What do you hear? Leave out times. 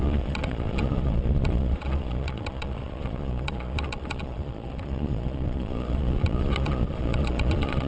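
Mountain bike rolling down a dirt singletrack: steady wind rush on the action-camera microphone, with tyre rumble and frequent rattling clicks from the bike over bumps.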